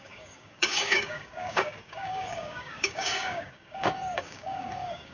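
Steel spatula scraping and clinking against an iron tawa as a paratha is turned over: two short scrapes and two sharp clinks, the loudest as it flips about four seconds in. Doves coo in the background.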